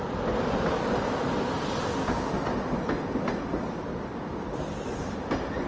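Double-deck TGV train running along the platform: a steady rumble of the train, with its wheels clicking over rail joints several times in the second half.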